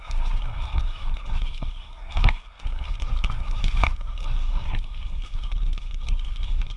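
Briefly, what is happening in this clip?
Mountain bike riding down rocky dirt singletrack: tyres crunching over dirt and loose stones, with frequent knocks and rattles from the bike over bumps, over a steady low rumble.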